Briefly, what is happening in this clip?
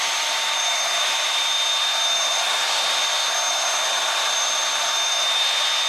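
Dyson vacuum cleaner running steadily with a high whine over a rush of air as its brush nozzle is drawn through a cat's fur.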